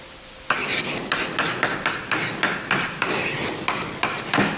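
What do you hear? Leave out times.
Chalk writing on a chalkboard: scratchy strokes and sharp taps in clusters.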